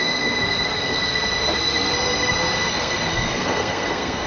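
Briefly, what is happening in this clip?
A passenger train running along the platform, with a continuous steady high whine and squealing wheels and the clatter of wheels on the rails.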